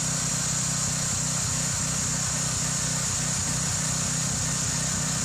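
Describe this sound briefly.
A 3100 PSI pressure washer's small engine running steadily, with the hiss of its zero-tip water jet cutting a trench into wet soil.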